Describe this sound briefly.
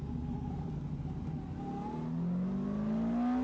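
Fuel-injected 447-cubic-inch Windsor small-block Ford V8 on eight individual throttle bodies, heard from inside the car while driving.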